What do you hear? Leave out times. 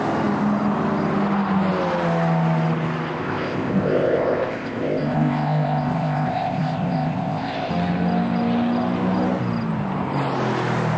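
Cars at track speed driving through a corner and down the straight one after another, their engines revving with the pitch climbing and falling continuously, with tyre and road noise underneath.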